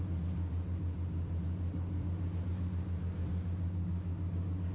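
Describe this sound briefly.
Boat engine running steadily under way with a constant low drone, over the rush of the churning wake.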